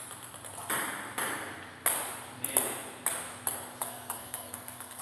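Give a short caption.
Table tennis balls being played back and forth.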